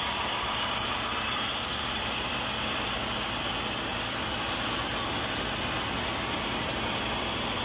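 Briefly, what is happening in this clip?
Model train running on the layout track: a steady rolling rattle of wheels and motor, with faint light clicking from the wheels on the rails.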